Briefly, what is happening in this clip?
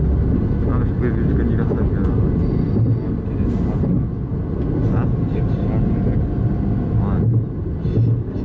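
Cabin noise inside an X73500 diesel railcar on the move: a steady low rumble of the engine and wheels on the rails, with occasional short clicks and knocks.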